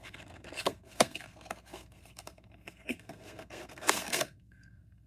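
Cardboard model-airplane box being handled and opened: several sharp clicks and knocks, the loudest about a second in, then a short scraping rustle about four seconds in as the contents slide about.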